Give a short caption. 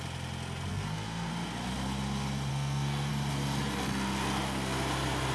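1991 Bobcat 743B skid steer's four-cylinder diesel engine running as the machine drives around.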